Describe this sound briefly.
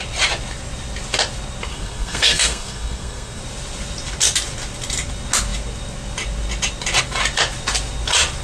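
Small Bastinelli Spade knife being drawn from and pushed back into its sheath in a front trouser pocket: irregular sharp clicks and short scrapes of blade and sheath, with cloth rustling.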